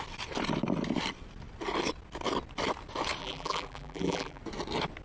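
Irregular crunching and scraping of gravel and stones being disturbed in a riverbed, about two strokes a second.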